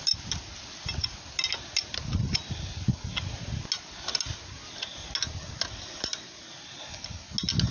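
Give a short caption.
A steel ring spanner clinks and scrapes on the cylinder head nuts of a small Comet engine as they are tightened down. Scattered sharp metal clicks come between duller low knocks and rubbing from handling the tool.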